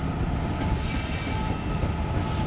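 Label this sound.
freight train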